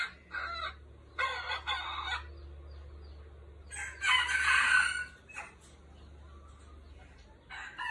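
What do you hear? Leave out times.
Caged red junglefowl roosters crowing: several separate crows with pauses between.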